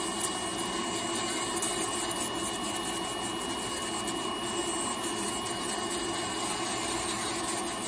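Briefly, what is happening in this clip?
Podiatry electric nail drill running steadily with a constant high whine, its rotary burr grinding down a thick toenail.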